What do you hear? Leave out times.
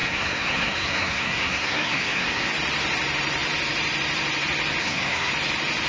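Large sawmill band saw running steadily as it cuts through a slab of trembesi (rain tree) wood, a continuous machine noise with a steady high hum.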